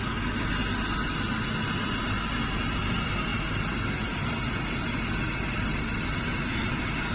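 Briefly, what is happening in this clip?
Steady hum of running machine-shop machinery, with several steady whining tones over an even mechanical noise.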